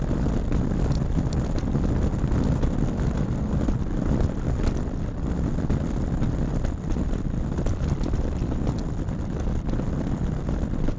Spring Garden St, Philadelphia, PA, USA - USA Luggage Bag Drag #5
Recorded as part of the 'Put The Needle On The Record' project by Laurence Colbert in 2019.